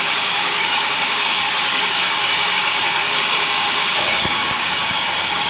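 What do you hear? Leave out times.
Band sawmill headrig cutting through a bengkirai hardwood log as the log carriage travels.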